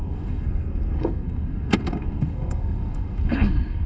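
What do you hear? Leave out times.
Fishing boat's engine running with a steady low rumble, with several sharp knocks now and then.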